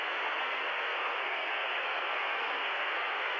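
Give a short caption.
White noise machine hissing.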